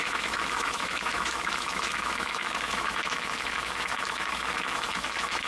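Spicy tofu stew simmering in a glass pot: thick red broth bubbling with a steady crackle of many small pops, a low hum underneath.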